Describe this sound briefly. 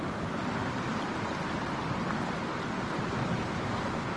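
Fast mountain river rushing steadily over a rocky riffle.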